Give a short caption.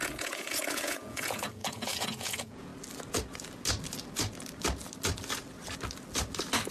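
Slime being poked, squeezed and kneaded by hand.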